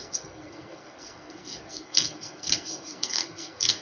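Scissors snipping through several layers of folded paper in short cuts: a few snips at the start, a pause of over a second, then a quicker run of snips.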